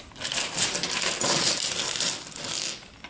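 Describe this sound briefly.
Small metal fittings (brass connectors, steel clevises, springs and rods) clinking against each other and the wooden tabletop as a hand rakes through a loose pile of them, in short clustered spells of light clinks.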